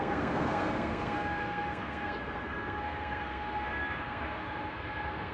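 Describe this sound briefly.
Emirates Boeing 777-300ER's GE90-115B turbofans running with a strong, high whine over a steady roar as the airliner taxis.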